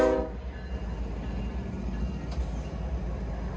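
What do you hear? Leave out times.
Canadian Pacific GE ES44AC diesel locomotive's air horn sounding the grade-crossing signal: long, long, short, long. Under it a level-crossing warning bell rings steadily.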